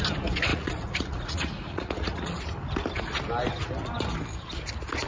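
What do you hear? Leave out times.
Tennis rackets striking the ball and the ball bouncing on a hard court.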